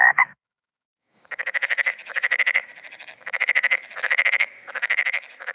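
Frog calls: a short croak right at the start, then from about a second in, six rattling croaks, each a quick train of pulses about half a second long, coming in pairs.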